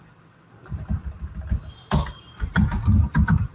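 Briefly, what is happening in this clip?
Typing on a computer keyboard.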